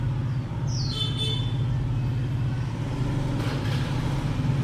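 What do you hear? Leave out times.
A steady low mechanical hum, like a motor running.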